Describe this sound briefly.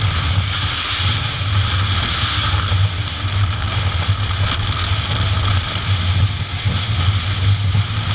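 Jet ski engine running at speed with a steady low drone, water rushing and spraying past the hull.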